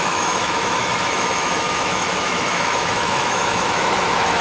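Turbine tour helicopter's engine running on the ground, heard from inside the cabin: a steady high whine over an even rush of noise.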